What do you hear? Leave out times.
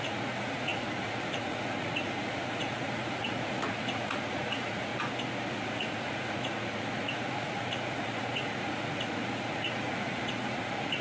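Stopped bus idling, heard from inside the cabin as a steady low hum.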